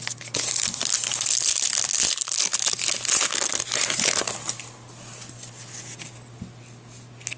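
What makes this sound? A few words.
wrapper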